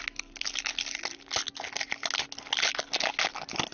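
Foil wrapper of a hockey card pack crinkling and tearing as it is handled and opened, a dense run of irregular crackles.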